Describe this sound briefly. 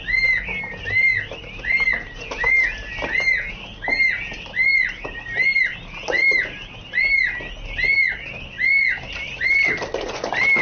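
Peafowl chicks peeping.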